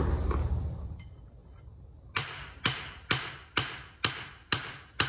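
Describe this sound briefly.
Hammer driving a marking stake into hard-packed ground.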